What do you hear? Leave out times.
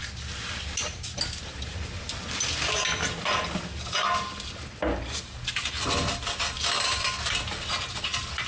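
Wrenches clinking and scraping on the exhaust and underbody hardware of a BMW E21 as the muffler's fasteners are worked loose, in a busy run of small metal clicks.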